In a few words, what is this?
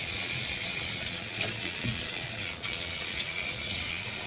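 water tap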